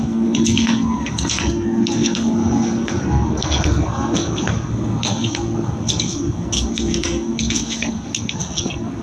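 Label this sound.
footsteps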